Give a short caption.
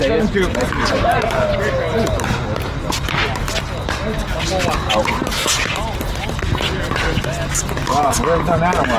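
Scattered sharp pops of pickleball paddles striking hard plastic balls, with balls bouncing on the hard court, over background chatter of voices.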